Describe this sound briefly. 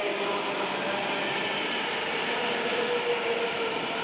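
ET2M electric multiple unit pulling away past the platform: steady running noise of its wheels on the rails.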